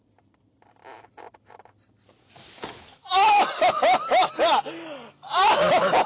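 A man's loud, high-pitched wordless vocalising in short rising-and-falling bursts, starting about three seconds in, after a quiet stretch with only a faint low hum.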